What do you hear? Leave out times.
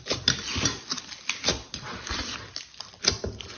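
Hands squeezing and kneading a large mass of glossy slime: a dense, irregular run of sticky crackles, clicks and squelches as air pockets pop and the slime pulls apart.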